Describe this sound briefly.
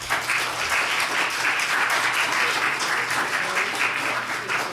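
A small church congregation applauding. The clapping starts suddenly just after the opening, holds strong.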